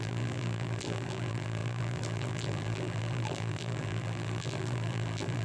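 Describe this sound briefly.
Microwave oven running with a steady low hum while popcorn kernels inside pop now and then: irregular sharp pops, a few louder ones.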